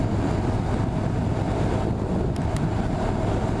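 Honda NC750's parallel-twin engine running steadily at cruising speed, mixed with wind rushing over the microphone.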